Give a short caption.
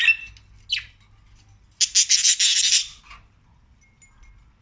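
Pet budgerigars chirping.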